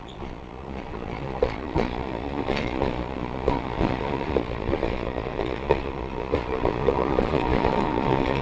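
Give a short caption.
Toshiba electric train with double-deck coaches rolling past close by, its wheels clacking over the rail joints with a steady stream of sharp clicks.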